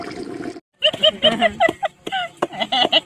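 Running water rushes steadily, then cuts off abruptly about half a second in. After a short gap, people are talking.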